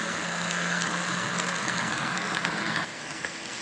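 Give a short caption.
N scale model trains running on the layout track: a steady whirring hiss of small motors and wheels, getting louder and softer as the locomotives pass.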